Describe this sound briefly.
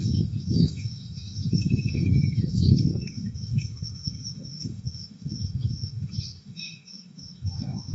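Wind buffeting the microphone in low gusts.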